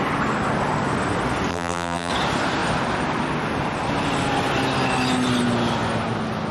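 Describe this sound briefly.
City street traffic: a steady wash of passing cars.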